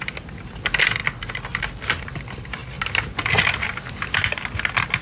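A toy car being wiped with a cloth and pressed and moved about on a wooden floor: irregular light clicks, taps and scuffs of its plastic and wheels against the boards, with cloth rubbing.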